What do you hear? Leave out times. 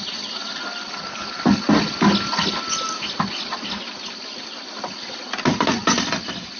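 Wooden knocks and clatter of planks being handled and set down on a plank deck, in a few short clusters with quiet gaps between.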